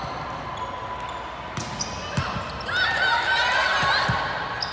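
Volleyball play in an echoing gym: a few sharp hits of the ball, and from about three seconds in, louder high-pitched calls from players.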